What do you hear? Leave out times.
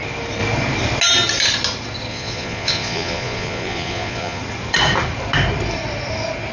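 Steel ladle stirring in an aluminium pressure cooker and clinking against its side and rim.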